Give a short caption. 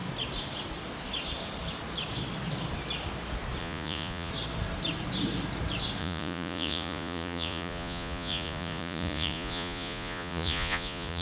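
Small birds chirping over and over in short, high chirps, over a faint low rumble of outdoor background noise.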